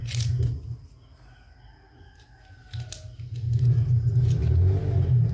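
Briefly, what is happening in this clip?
Hard plastic toy kitchen utensils handled and set down on a table, giving a few sharp clicks.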